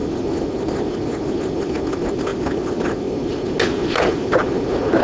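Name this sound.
stylus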